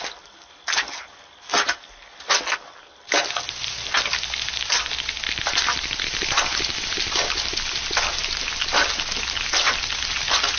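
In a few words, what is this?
rain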